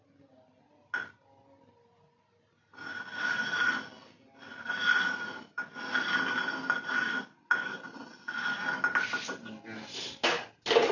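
Hands mixing and scraping a wet flour-and-filling dough around a mortar bowl, in repeated rough rubbing and scraping stretches with short pauses between them.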